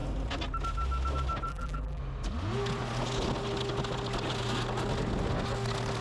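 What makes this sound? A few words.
engine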